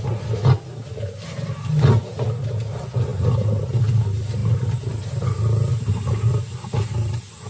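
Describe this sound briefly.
Lions snarling and growling in a fight, a pride attacking a young male at a kill. The growling is loud and ragged with scattered knocks.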